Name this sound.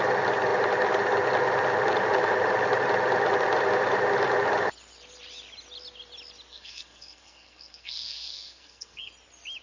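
whirring noise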